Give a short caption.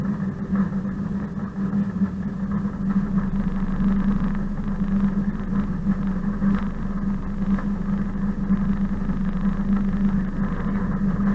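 Six-cylinder diesel engine of a ČKD class 742 diesel-electric locomotive running steadily as it moves along, a low even hum.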